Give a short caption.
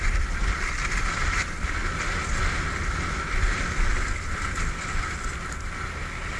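Wind buffeting the microphone of a skier descending at speed, over the hiss and scrape of skis on hard-packed snow.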